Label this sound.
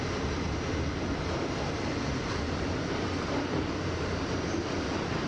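subway train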